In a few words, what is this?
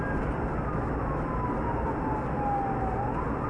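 police siren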